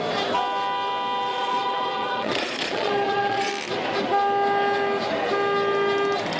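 Car horn honking in celebration: one long blast of about two seconds, then a run of shorter blasts of about a second each, with a crowd talking and shouting underneath.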